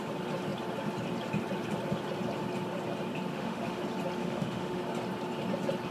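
Reef aquarium running: a steady rush of circulating water with a faint steady hum from its pumps.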